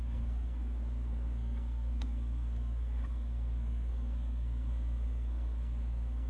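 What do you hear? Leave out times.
A steady low hum runs throughout. Over it come scattered light clicks and rattles of small hardware and tools being handled against a plastic ammo box.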